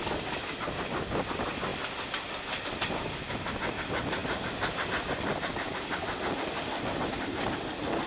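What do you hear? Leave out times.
Steam-hauled passenger train running at speed, heard from an open carriage window.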